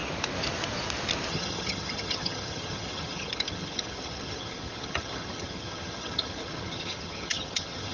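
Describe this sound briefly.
Scattered light clicks and taps from wooden stakes and rubber bands being handled and bound onto a stick.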